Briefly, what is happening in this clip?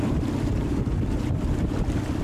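Wind buffeting the microphone over a steady low rumble and the wash of choppy water.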